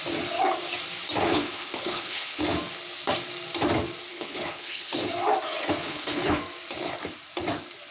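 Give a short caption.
Chicken liver and gizzard pieces sizzling as they fry in oily masala in a kadai, while a spatula stirs them with repeated irregular scrapes and knocks against the pan. This is the stir-frying stage, with the masala already cooked until the oil separates.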